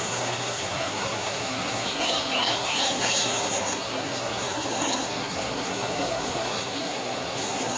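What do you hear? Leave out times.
Steady outdoor background noise, with small songbirds giving short high chirps now and then throughout.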